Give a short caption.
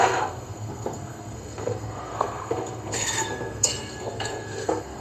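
Metal spoon stirring and scraping chickpea curry in a steel kadhai, with scattered clinks against the pan.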